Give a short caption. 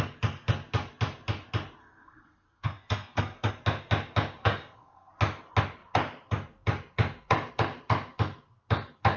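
Hammer tapping the lid of a paint tin down to seal it shut: a single strike.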